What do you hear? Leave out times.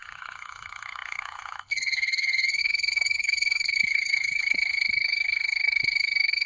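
Malinois Waterslager canary singing.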